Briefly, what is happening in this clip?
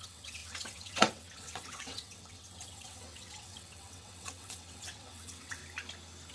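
Water splashing and dripping in a stainless-steel sink as fish are handled and rinsed by hand, with scattered sharp clicks and knocks.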